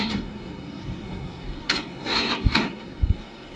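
Steel square tubing sliding and scraping against a steel workbench top and vise jaw: two short scrapes about two seconds apart, followed by a few soft low thumps near the end.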